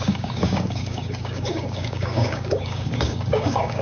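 Two American Bully dogs licking and gobbling soft mashed cake from a plate: irregular wet smacks and slurps with short snuffling grunts.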